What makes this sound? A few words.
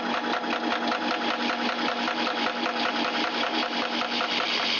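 motor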